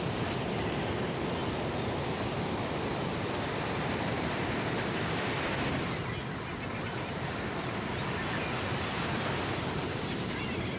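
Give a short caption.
Ocean surf washing steadily.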